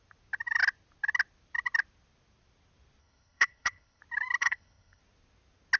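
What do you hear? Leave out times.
Young wild turkey gobbler (jake) calling close by: a series of short sharp calls in ones, twos and threes.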